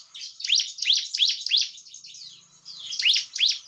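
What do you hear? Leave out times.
Bar-winged prinia (ciblek) singing.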